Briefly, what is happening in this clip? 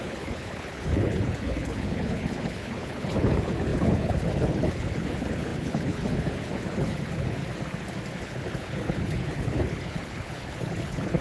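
Heavy rain pouring steadily, with long rolls of thunder rumbling underneath.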